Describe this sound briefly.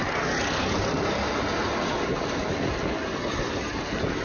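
Road traffic noise with wind rumble on the microphone, heard from a moving bicycle.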